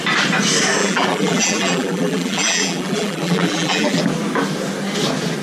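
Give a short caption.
Plates and cutlery clinking at a breakfast buffet.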